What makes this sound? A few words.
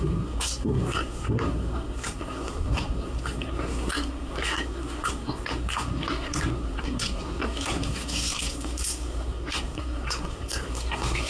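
chewing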